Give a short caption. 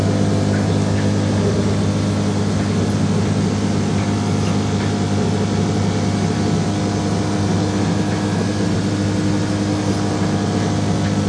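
Aquarium pump humming steadily.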